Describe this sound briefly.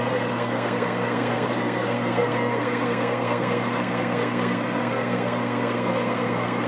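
Drill press running steadily, its twist bit cutting into a metal bearing flange to make the tap-drill hole for an 8-32 thread.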